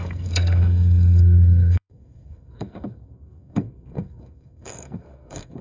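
A steady low hum with a few clicks, cutting off abruptly about one and a half seconds in; then scattered single clicks of a small hand ratchet wrench turning a bolt in a car's plastic wheel-arch splash shield.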